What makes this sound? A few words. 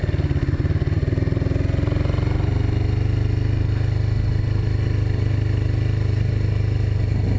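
motorcycle engine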